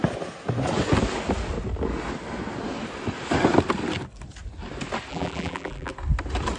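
Plastic sled loaded with split firewood dragged over deep snow, a scraping hiss broken by the crunch of boots in the snow, with wind buffeting the microphone at times.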